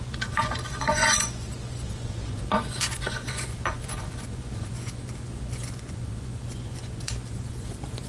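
Steel knife blank set down and shifted on a hardwood board: a few light metallic clinks and taps, some briefly ringing, clustered in the first four seconds, with one more tick near the end. A faint low hum runs underneath.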